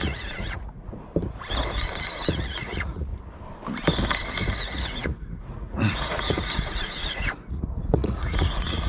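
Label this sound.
fishing reel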